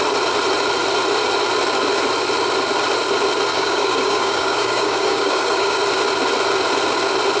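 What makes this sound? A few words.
coffee grinder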